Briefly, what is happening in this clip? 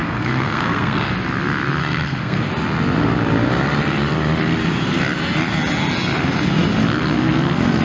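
Several motocross dirt bikes racing on a dirt track, their engines revving up and down in rising and falling whines as they accelerate, shift and pass close by.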